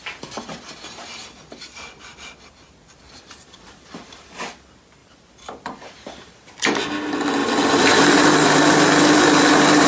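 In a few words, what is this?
drill press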